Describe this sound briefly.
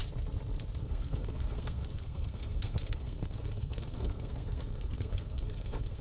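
Campfire crackling: a steady low rumble with frequent sharp pops and snaps.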